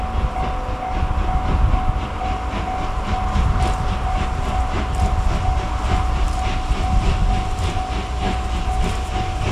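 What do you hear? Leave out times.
JNR Class C58 steam locomotive hauling the SL Ginga up a steep grade, working slowly with a rhythmic chuff of exhaust over a low rumble.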